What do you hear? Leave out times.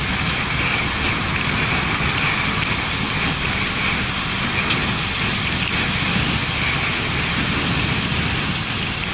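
Harley-Davidson Street Bob's V-twin engine running steadily while riding at road speed, largely covered by wind rush on the camera microphone.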